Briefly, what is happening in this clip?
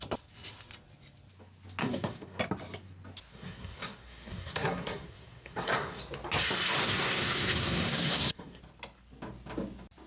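Hands wiping and handling a carbon-steel yanagiba sashimi knife with a cloth pad: scattered light clicks and rubbing strokes.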